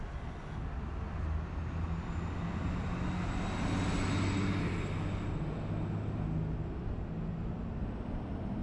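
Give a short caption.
Motor vehicles passing on a city street, a steady low rumble of engines and tyres.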